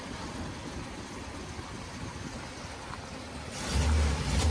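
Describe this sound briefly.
Vehicle engine running with a steady low rumble and a few loud surges.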